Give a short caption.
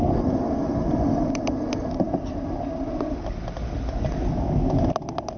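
Steady rush of wind and road noise from riding between lines of slow or stationary cars and a bus, with the engines of the queued traffic alongside.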